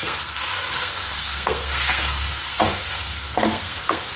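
Onion and capsicum sizzling softly in sauce in a non-stick kadai while a spatula stirs them. The spatula knocks sharply against the pan four times in the second half.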